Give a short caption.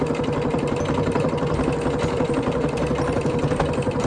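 Electric sewing machine running steadily as it stitches fabric: a fast, even needle chatter over the motor's hum.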